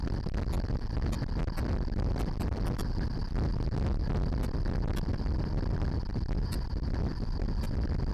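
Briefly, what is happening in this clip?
Motorcycle riding at speed on a motorway: loud wind rumble over the microphone mixed with the engine's drone. A steady high whine and occasional brief clicks run through it.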